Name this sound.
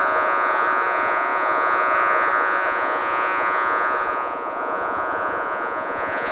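model train horn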